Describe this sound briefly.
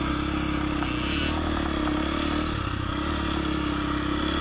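Husqvarna dirt bike engine running under way, heard from on board the bike.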